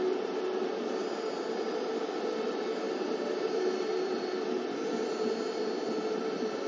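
Steady, even hiss-like noise with a faint hum running under it, unchanging throughout.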